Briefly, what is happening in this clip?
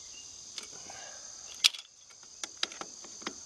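Metal hand tools clinking and knocking against the wellhead fittings in scattered sharp clicks while an adapter is screwed onto the pump's sucker rod. A steady chorus of insects runs underneath.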